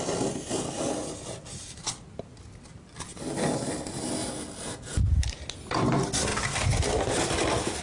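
A utility knife cutting through a foam board, a quiet scraping, tearing drag in short strokes. About six seconds in, a sudden louder tearing and scraping starts as the foam board is pulled apart along the cut.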